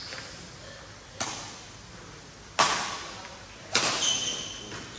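Badminton racket strings striking a shuttlecock four times in a singles rally: sharp smacks about one and a half seconds apart, echoing in a large hall, the third the loudest. A short high squeak follows the last hit.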